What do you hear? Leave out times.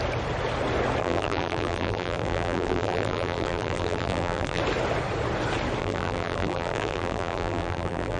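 Dock bubblers churning the water: a steady rushing, gurgling wash with a low, steady hum underneath.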